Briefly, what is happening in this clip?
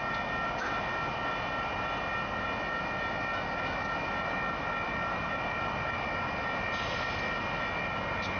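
Union Pacific diesel freight locomotives (SD70M, AC44CW, GP40-2) idling while stopped in a siding.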